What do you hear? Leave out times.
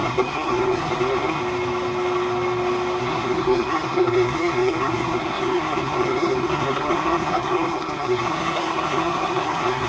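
Metal lathe running steadily, its gear train giving a constant whine over the machine hum.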